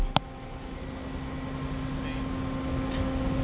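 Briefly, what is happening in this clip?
Bronto Skylift S-90 HLA boom lift's engine and hydraulic drive running, a steady hum with a held tone.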